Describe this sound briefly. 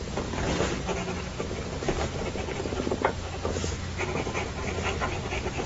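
Lamy 2000 fountain pen's medium gold nib writing quickly in cursive on paper: a faint, continuous run of fine strokes and loops. It is the light audible feedback of a nib that "sings a bit", not scratchy.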